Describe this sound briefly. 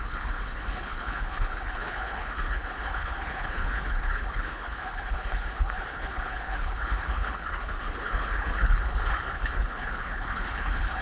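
Wind buffeting the microphone and skis hissing over groomed snow during a fast downhill run.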